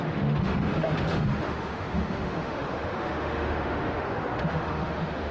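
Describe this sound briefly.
Small sea waves washing over a wet concrete and rock shoreline, with wind on the microphone. A few short, sharp knocks and taps stand out over the wash.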